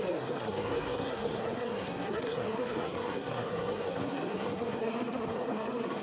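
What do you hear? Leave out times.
Intermodal freight train rolling past.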